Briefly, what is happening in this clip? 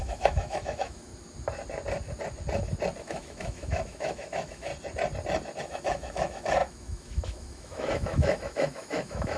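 Small violin maker's finger plane taking quick, short strokes over the arch of a violin plate, cutting fine shavings to smooth out the high spots. It runs as a steady scratchy rasping.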